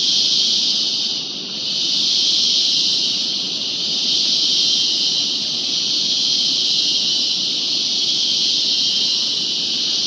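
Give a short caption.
Rainforest insect chorus.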